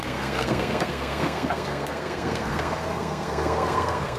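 Nissan GQ Patrol 4WD engine running steadily at low revs as the truck crawls up a steep, loose, rocky hill, with scattered sharp clicks and knocks of rock under the tyres.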